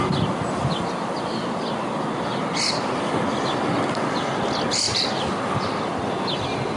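Small birds chirping repeatedly over a steady outdoor background hiss, with two louder short calls about two and a half and five seconds in.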